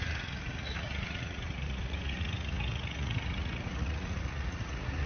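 Street background noise dominated by a steady low rumble of motor vehicle engines running nearby, with no distinct events.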